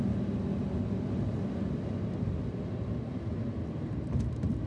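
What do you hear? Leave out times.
Car engine and road noise heard from inside the cabin, running steadily at cruising speed.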